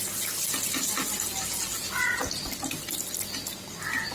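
Karanjis, layered maida-dough pastries, frying in hot oil: a steady sizzle full of small crackles. Two short squeaky tones sound about two and four seconds in.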